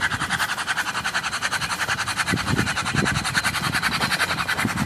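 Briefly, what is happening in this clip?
Allis-Chalmers WC tractor being towed in gear, its unfired four-cylinder engine turned over by the driveline, together with the towing SUV's engine.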